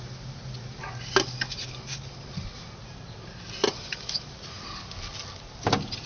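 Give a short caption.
Ignition coils being pressed into the spark plug wells of a Toyota 4.7-litre V8's valve cover: a few scattered clicks and knocks of plastic against the engine, about four in all, over a faint low hum.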